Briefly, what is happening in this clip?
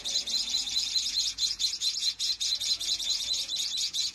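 A brood of nestling songbirds chirping nonstop in a loud, rapid, high-pitched chorus.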